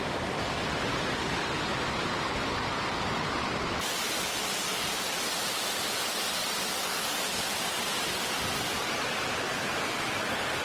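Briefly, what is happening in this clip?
Rushing creek water, a loud steady rush.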